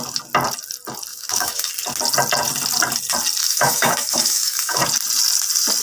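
Green chillies frying in hot oil with nigella seeds in a pan. The sizzle builds about a second in and is dotted with many small pops and crackles.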